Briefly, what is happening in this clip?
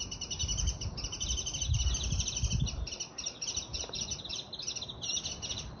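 Small birds chirping and twittering continuously, several calls overlapping.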